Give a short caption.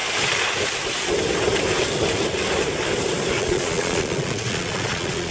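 Skis sliding and scraping over packed snow while skiing downhill, with wind noise on the microphone.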